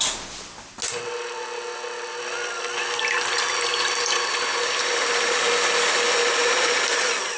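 Electric hand mixer whirring steadily as its twin wire beaters whip egg whites to a foam in a glass bowl. It starts with a click a little over half a second in, grows slightly louder, and stops just before the end.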